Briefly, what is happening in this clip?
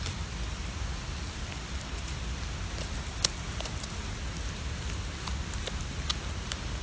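Domestic cat crunching and chewing a whole raw river fish, bones and all: a run of irregular, sharp crunches.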